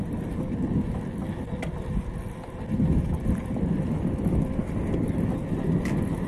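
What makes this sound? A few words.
wind noise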